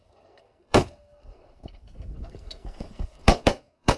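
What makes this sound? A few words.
gunshots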